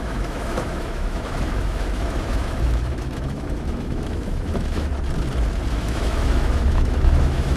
wermelskirchen: zur mühle - the city, the country & me: car drive in the rain
heavy rain showers, car drive in the rain
the city, the country & me: june 18, 2011
Germany, 18 June